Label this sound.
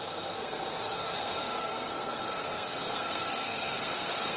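jet engine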